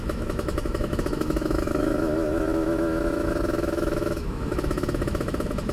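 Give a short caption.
Kawasaki Ninja 150RR's two-stroke single-cylinder engine under way, its pitch rising and falling repeatedly as the throttle is worked.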